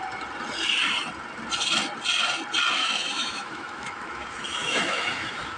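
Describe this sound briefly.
Wood lathe running with a steady whine while a hand-held turning chisel cuts the spinning wooden blank, a scraping, rasping cut in repeated short passes.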